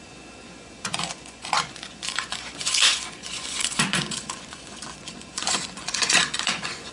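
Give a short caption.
Flour-coated leafy greens frying in hot oil in a saucepan.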